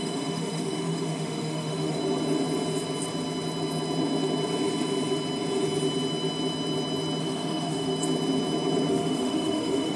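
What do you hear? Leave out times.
A 7x12 mini lathe running steadily, its motor and gear train whining at a constant pitch while the parting tool cuts stainless steel bar.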